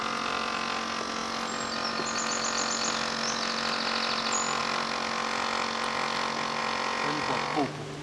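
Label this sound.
water splash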